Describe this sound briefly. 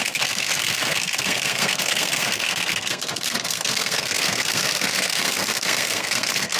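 Hail mixed with rain drumming on a car's roof, bonnet and windscreen, heard from inside the cabin: a loud, steady, dense clatter of ice pellets.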